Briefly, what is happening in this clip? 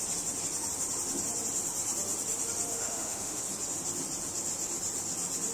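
Steady high-pitched chirring of insects, like crickets, continuing throughout.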